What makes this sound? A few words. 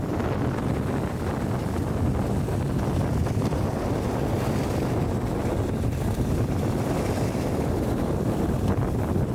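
wind noise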